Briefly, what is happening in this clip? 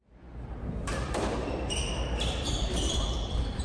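Doubles squash rally: a squash ball cracking off racquets and the court walls at irregular intervals, with court shoes squeaking on the hardwood floor.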